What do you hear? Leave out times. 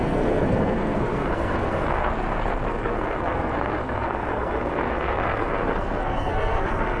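Steady rushing wind on the microphone with a vehicle's running noise underneath, picked up from a moving vehicle.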